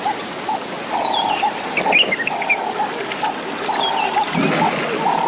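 Wildlife ambience: an animal call repeats in an even rhythm about every second and a half, with short high bird chirps over it.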